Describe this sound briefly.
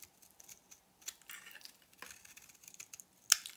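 Small knife blade shaving thin curls off a bar of dry, vintage soap painted green.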